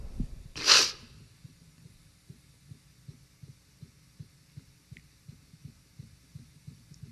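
A singer's single sobbing breath into a close microphone about a second in, as she breaks down crying. After it there is near quiet with faint low thuds, about two or three a second.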